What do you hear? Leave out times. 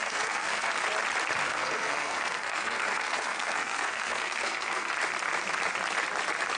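Crowd applauding steadily: many hands clapping together without a break.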